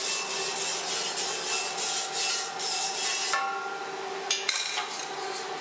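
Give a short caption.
A few sharp metallic clinks over a steady hum.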